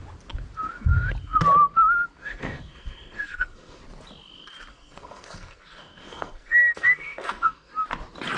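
A person whistling a tune in short phrases, the pitch wavering, loudest about one and a half seconds in and again about six and a half seconds in, with scattered footsteps and knocks.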